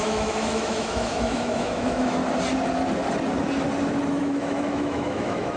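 Two-car electric light-rail tram passing close by, with a whine that rises steadily in pitch over rumbling wheel noise. A few sharp clacks from the wheels on the rails come about two and a half to three and a half seconds in.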